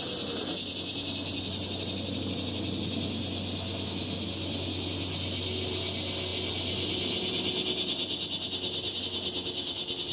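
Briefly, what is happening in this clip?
High, dense insect buzzing that holds steady.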